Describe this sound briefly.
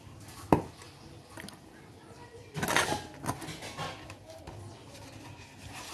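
A plastic soda bottle handled on a concrete floor.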